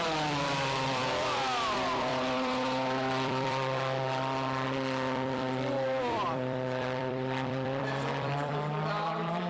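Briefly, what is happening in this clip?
Pulse-jet engine of a fast radio-controlled model jet, a loud, continuous buzzing drone rich in overtones. Its pitch drops sharply each time the plane flies past.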